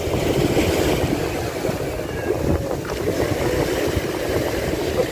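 Wind buffeting the microphone with a steady low rumble, over small waves breaking and washing against the shore rocks.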